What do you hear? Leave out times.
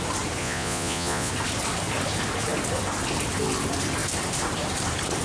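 Slow, steady drizzle falling on the water of a backyard swimming pool: an even hiss of rain with many small drop ticks.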